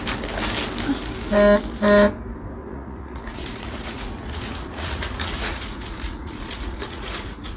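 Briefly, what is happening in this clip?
Packaging being crinkled and crumpled by hand while a parcel of supplies is unwrapped.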